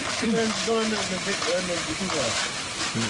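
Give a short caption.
Steak sizzling in a pan, a continuous hiss with fine crackles, under people's voices.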